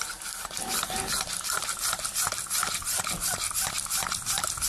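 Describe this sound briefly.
Topeak JoeBlow Sport floor pump being worked with steady, rhythmic strokes, each a click with a short hiss of air, inflating a road-bike tyre to high pressure.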